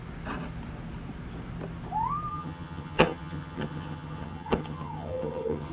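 Manual pull-cord garlic chopper being worked: sharp plastic clicks, with a short whine that rises in pitch and later a longer one that falls in steps as the cord is pulled and the blades spin down.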